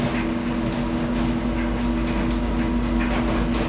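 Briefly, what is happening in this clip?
Clothes dryer running: a steady motor hum and low drum rumble, with irregular knocks as the load of laundry tumbles and drops inside the turning drum.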